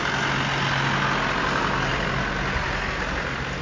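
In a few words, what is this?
jet engine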